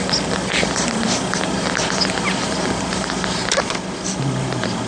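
Newborn pug puppies making small squeaks and grunts, with soft clicks throughout. Two sharp clicks close together come about three and a half seconds in.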